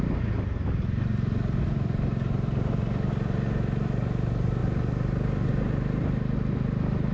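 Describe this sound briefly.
Bajaj Dominar 400's single-cylinder engine and exhaust running steadily at a light cruise, heard from the rider's seat.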